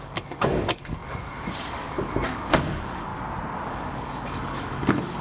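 Land Rover Discovery Sport's doors being handled: several sharp clunks and latch clicks, the loudest about two and a half seconds in, with the rear door being opened near the end, over a steady low hum.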